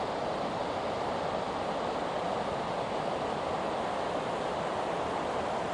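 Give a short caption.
River water rushing over shallow rapids in a steady, even roar.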